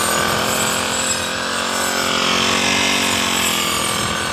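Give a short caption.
Brush cutter engine running under load as its blade swings through tall grass.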